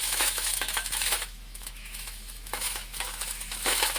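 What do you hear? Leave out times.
Hands crushing and crumbling lumps of dry sand-cement mix, the grit crunching and sifting through the fingers into a plastic tub. It comes in irregular bursts.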